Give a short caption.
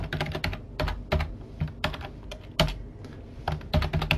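Computer keyboard keystrokes.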